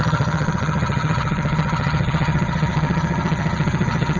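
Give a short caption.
Small engine-driven water pump running steadily, pulling pond water through the skimmer and hose.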